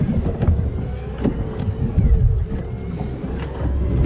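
Boat motor running with a steady low rumble, with scattered sharp knocks and taps on the boat's deck.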